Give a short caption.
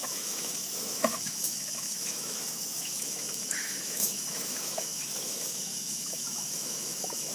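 Wet shrimp cast net being worked in soft mud: water trickling and dripping from the mesh, with scattered small wet splats and squelches over a steady high hiss.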